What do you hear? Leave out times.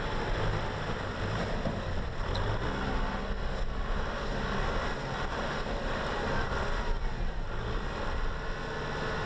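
Kubota M6040SU tractor's diesel engine running loudly and continuously.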